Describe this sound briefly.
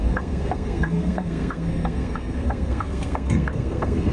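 Scania V8 lorry engine running at low speed.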